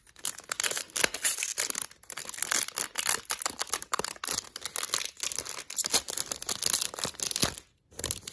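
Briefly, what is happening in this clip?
Wrapper of a Topps baseball card pack being torn open and crinkled by hand: a few faint ticks.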